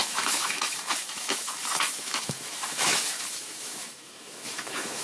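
Plastic bag crinkling and rustling in quick irregular crackles as ferrets burrow and scramble in it, with one louder crackle about three seconds in.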